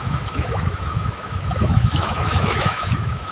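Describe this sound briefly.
Small sea waves washing onto the beach, with wind buffeting the microphone in gusts.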